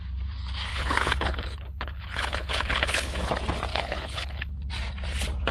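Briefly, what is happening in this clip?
Handling noise.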